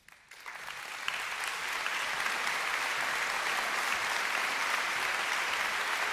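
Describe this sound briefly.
A large audience applauding in a concert hall.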